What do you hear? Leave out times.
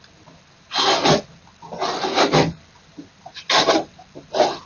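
A hand rubbing over a rough plaster patch in short, irregular strokes, about eight or nine in all, some coming in quick pairs.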